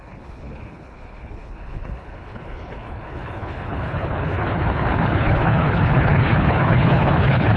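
Boeing 747 freighter's four jet engines on approach: a thin high whine over a low rumble, growing steadily louder from about two and a half seconds in as the jet comes in low, and loudest near the end.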